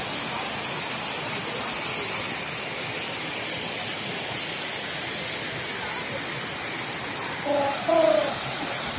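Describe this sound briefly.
Steady rushing of a waterfall cascading down a rock face into a pool.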